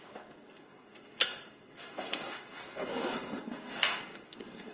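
Corrugated cardboard gift box being folded shut and handled: cardboard flaps scraping and rubbing, with a few sharp knocks as the box is pressed and turned.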